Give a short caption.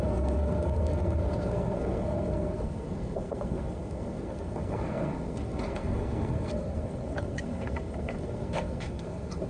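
Hand tools at work on a truck engine during a water pump job.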